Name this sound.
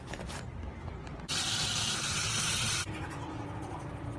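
toothbrush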